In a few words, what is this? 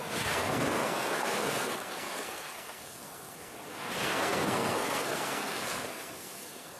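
ocean waves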